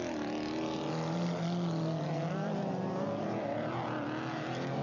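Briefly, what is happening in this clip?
Engines of several autocross race cars running hard together on a dirt track. Their pitches rise and fall as they accelerate and lift through a bend.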